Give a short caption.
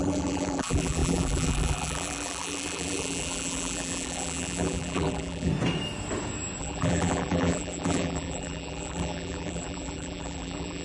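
Automatic circular cold saw cutting round steel bar, with a steady hum carrying several held tones.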